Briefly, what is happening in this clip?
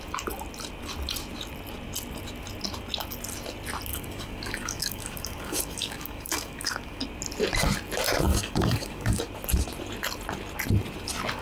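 Close-up eating sounds of someone eating stir-fried instant noodles: sparse small wet clicks and chews for most of the time.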